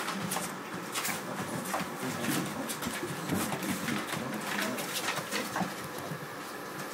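Labrador retriever puppies, six to seven weeks old, playing: low growls and grunts, with scratching and rustling as they scramble over paper on the floor.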